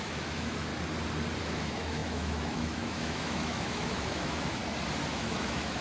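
Assault air bike's fan flywheel whooshing steadily as it is pedalled and pushed hard. The rush builds over about the first second, then holds even.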